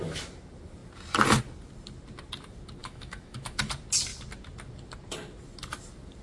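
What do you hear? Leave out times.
Typing on a computer keyboard: irregular key clicks with short pauses and a few louder taps.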